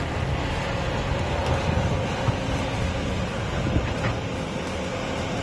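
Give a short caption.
Caterpillar 349F hydraulic excavator's diesel engine running under load while digging, a steady low rumble with a few short knocks from the machine and bucket.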